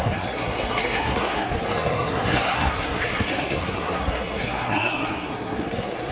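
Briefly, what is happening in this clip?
Badminton play in an echoing sports hall: players' feet thudding on the court floor.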